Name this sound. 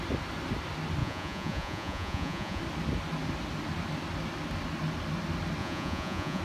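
machine hum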